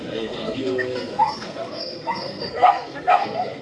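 A dog barking, about five short barks from a second or so in, over the chatter of people's voices.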